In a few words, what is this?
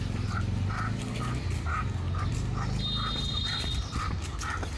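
motorcycle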